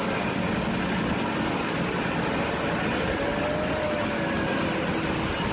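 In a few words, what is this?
diesel engine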